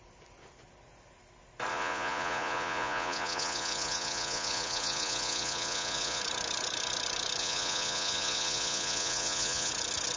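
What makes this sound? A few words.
lathe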